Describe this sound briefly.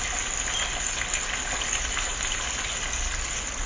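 Chicken wings deep-frying in hot oil.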